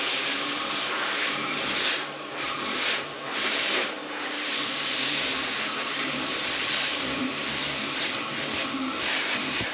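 Lovair Airfury high-speed hand dryer running at full blast: a loud, steady rush of air with a motor hum underneath. The air noise swells and dips a few times.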